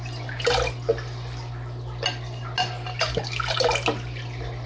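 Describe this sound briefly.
Green water being poured and dribbled from a glass jar into a hexagonal tank: short splashes and drips with about a dozen sharp clinks of glass, over a steady low hum.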